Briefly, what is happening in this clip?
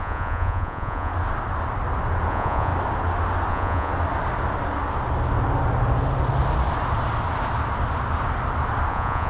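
Steady road traffic noise.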